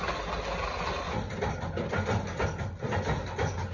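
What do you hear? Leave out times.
Screw-shell forming machine running: a steady mechanical clatter of many rapid ticks over a low drone.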